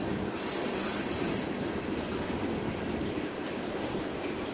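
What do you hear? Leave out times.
Freight train with loaded aggregate hopper cars rolling past: a steady noise of steel wheels on rail.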